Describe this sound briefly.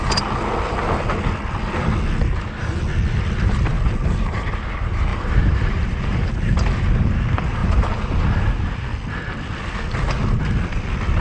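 A mountain bike being ridden along a dirt trail, heard from a camera on the bike or rider: wind buffeting the microphone over a steady rumble of tyres, with scattered sharp clacks and knocks as the bike rattles over bumps.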